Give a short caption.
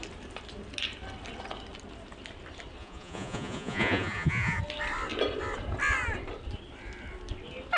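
House crows cawing while feeding.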